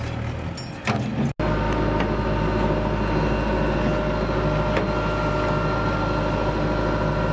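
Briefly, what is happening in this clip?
JCB 3DX backhoe loader's diesel engine running steadily under load as it digs and loads soil, with a few sharp clanks along the way.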